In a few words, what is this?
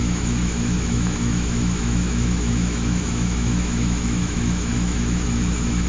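hum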